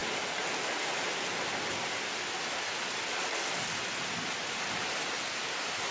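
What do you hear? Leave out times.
Heavy thunderstorm rain pouring steadily.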